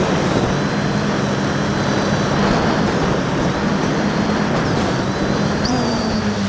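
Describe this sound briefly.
A 650-class multirotor drone's electric motors and propellers buzzing loudly, heard from the drone's own onboard camera, with a high whine above the hum.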